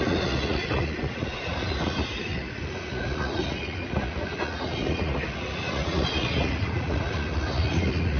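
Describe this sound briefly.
Loaded double-stack intermodal well cars rolling past at close range: a steady rumble and rattle of steel wheels on rail, swelling and easing as cars go by, with faint high-pitched wheel squeal running through it.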